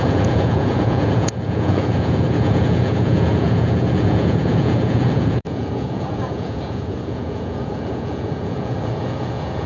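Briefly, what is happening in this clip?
Express train running at speed on an Indian line: the steady rolling noise of wheels on rail from its LHB coaches.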